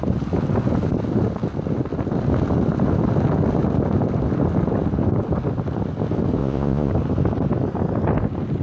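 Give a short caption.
Steady rushing wind buffeting the microphone at the window of a moving Maruti Suzuki Alto, with the car's running and road noise on a rough dirt track underneath.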